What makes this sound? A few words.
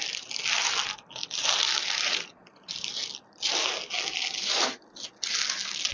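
fabric rustling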